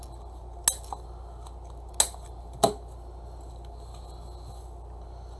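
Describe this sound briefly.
Paper-crafting at a table.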